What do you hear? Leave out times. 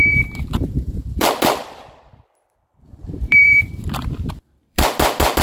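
Handgun fire.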